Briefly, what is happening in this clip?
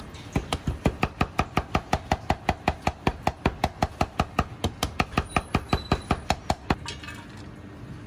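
Chinese cleaver rapidly mincing garlic on a plastic cutting board.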